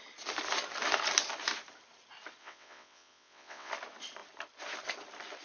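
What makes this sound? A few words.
sailcloth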